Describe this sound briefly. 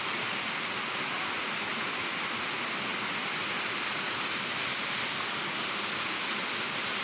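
Waterfall cascading over a broad rock face: a steady rushing of falling water.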